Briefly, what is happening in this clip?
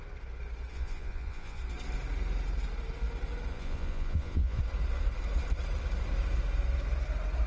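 Go-kart engine heard close up from the kart itself, its pitch rising as it accelerates and falling back as it slows for corners, over a constant heavy low rumble. A few brief knocks come through along the way.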